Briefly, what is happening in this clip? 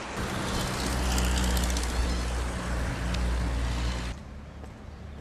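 Road traffic outdoors.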